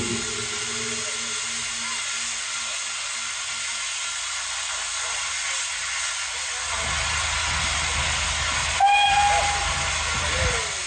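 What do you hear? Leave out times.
0-8-0T steam tank locomotive No. Tkp-5485 standing with a steady steam hiss.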